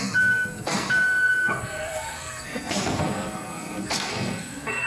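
Automatic Litz wire winding and sleeving machine at work: a series of sharp mechanical clacks from its pneumatic slides and grippers, about six, spaced roughly a second apart, with brief high whines from its servo motors early on and a steady hiss underneath.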